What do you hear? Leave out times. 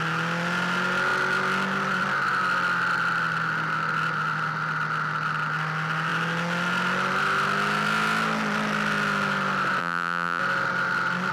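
Yamaha FZ8's inline-four engine running under way, its pitch rising and falling several times as the bike speeds up and slows through a run of bends. Wind noise rushes over the microphone, with a steady higher whine on top.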